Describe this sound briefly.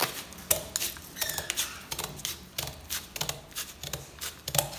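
Handling noise: scattered light clicks and taps as a cardboard disc on a wire rod is moved against a clear plastic tub.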